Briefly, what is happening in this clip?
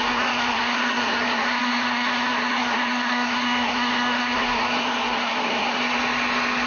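Handheld heat gun running steadily, blowing hot air: a continuous rush of air over a steady low motor hum.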